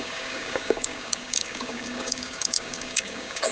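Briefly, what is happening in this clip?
Sharp plastic and glass clicks as a cracked touch screen is pried away from a Samsung Galaxy Tab 3's frame.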